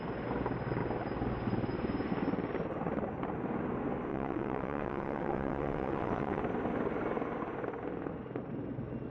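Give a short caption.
Firefighting helicopters running overhead: steady rotor and engine noise with a thin, wavering high whine.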